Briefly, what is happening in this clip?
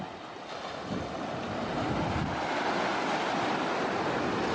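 Rough sea surf: waves breaking and washing ashore.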